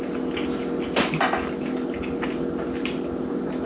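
A fork clicking twice against a plate, with a few fainter taps, over a steady low hum.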